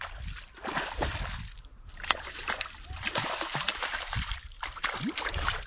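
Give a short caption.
Water splashing and sloshing in irregular bursts as a hooked trout thrashes at the surface while being played in on a fly line.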